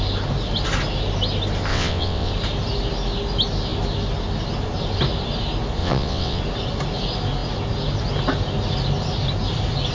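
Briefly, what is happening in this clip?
Young chicks peeping continuously in short, high-pitched cheeps.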